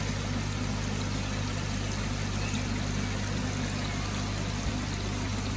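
Steady rush of water running into a koi tank, with a low, even hum from the circulating pump.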